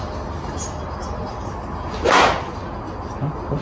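Golf iron striking a ball off a driving-range hitting mat: a single sharp crack about two seconds in, with a brief tail.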